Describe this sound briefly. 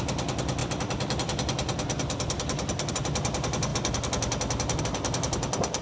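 Excavator-mounted hydraulic breaker hammering rapidly on concrete during demolition.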